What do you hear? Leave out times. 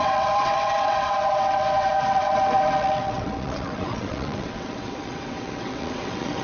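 The steam whistle of the narrow-gauge 1922 Vulcan 2-4-0 tank locomotive "Myron H." sounding a chord in four blasts, long, long, short, long: the grade-crossing signal. Rail and coach rumble is heard before and after the blasts.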